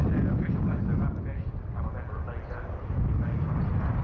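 Jet noise from an F/A-18C Hornet's twin General Electric F404 turbofans as the fighter flies its display overhead: a loud, steady sound with a deep low rumble.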